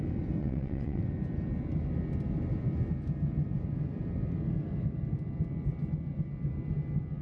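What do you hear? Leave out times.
Airbus A320 jet engines at takeoff power, first heard briefly from beside the runway.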